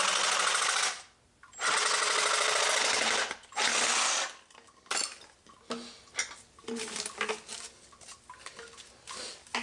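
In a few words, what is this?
reciprocating saw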